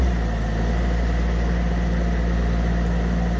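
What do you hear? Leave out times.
Canal tour boat's motor running with a steady low hum.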